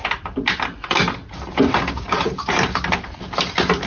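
Irregular light clicks, scrapes and rubbing of a cable being pushed through a rubber grommet and plastic cable guides into a boiler's plastic PCB case by a gloved hand. The sharpest click comes about a second in.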